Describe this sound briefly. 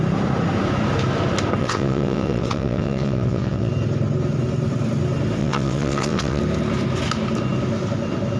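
A vehicle engine hums steadily in the background, with indistinct voices. A few sharp metallic clicks come from scooter CVT pulley parts being handled.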